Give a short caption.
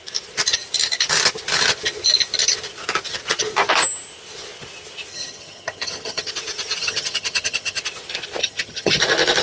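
Small metal and wooden clamp parts (a threaded rod, nuts and plywood blocks) being handled and fitted together on a wooden tabletop: scattered clicks, knocks, scrapes and light metallic rattles.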